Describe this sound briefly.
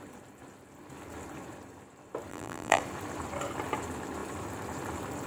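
Manchurian sauce bubbling at the boil in a saucepan as fried vegetable balls are dropped in and stirred.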